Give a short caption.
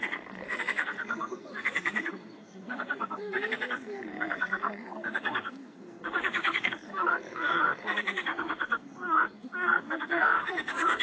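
A chorus of several frogs calling from a pond.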